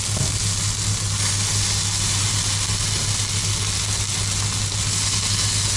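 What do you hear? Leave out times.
Oat fritters frying in a dry pancake pan with no oil.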